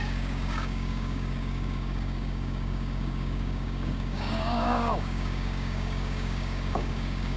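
Dodge Grand Caravan V6 engine idling with a steady low hum. About four and a half seconds in there is a short voice-like call, and near the end a single click.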